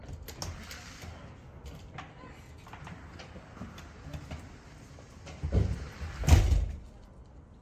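Footsteps and rustling handling noise from a phone camera being carried while walking, over a low outdoor rumble, with two louder thumping rushes about five and a half and six and a half seconds in.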